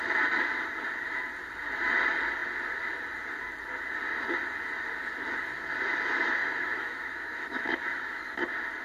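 Cobra 148 GTL radio, fitted with a DDS VFO kit, receiving in AM while being tuned up through the shortwave bands in 10 kHz steps: hiss and static from its speaker, shifting as it passes frequencies, with no clear station.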